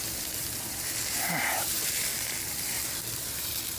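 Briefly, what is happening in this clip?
Steak sizzling on a steel grill grate over campfire coals, a steady hiss with a few light clicks.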